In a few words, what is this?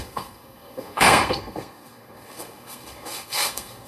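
cupboard door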